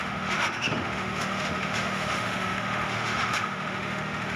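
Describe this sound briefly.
Mahindra tractor's diesel engine running steadily, with scattered knocks and rattles.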